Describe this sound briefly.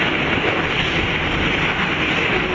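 Twin jet engines of a Boeing 767 airliner on final approach to land: a steady, even rush of jet noise.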